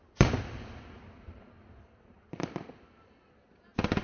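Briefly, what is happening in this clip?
Aerial firework shells bursting.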